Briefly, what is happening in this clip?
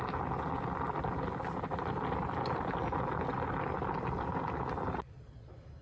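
Water at a rolling boil with fusilli pasta in a small electric cooker pot.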